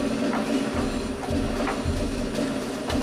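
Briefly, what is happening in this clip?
Hydraulic press's pump motor running with a steady hum, with a few scattered light clicks over it.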